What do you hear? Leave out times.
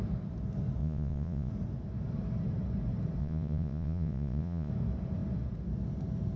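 Jet airliner cabin noise on descent, heard from a window seat over the wing: a steady, even rumble of engines and airflow with a thin steady tone above it.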